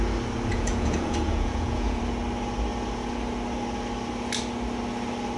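Small metal clicks of an AR-15 bolt and its parts being handled and fitted back into the bolt carrier: a few faint clicks about a second in and one sharper click about four and a half seconds in. A steady hum runs underneath.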